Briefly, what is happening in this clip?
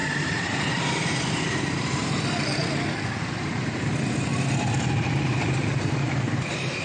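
Street traffic rumbling steadily.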